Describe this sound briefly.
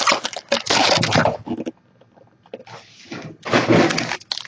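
Foil trading-card pack wrappers crinkling and tearing as packs are handled and opened by hand.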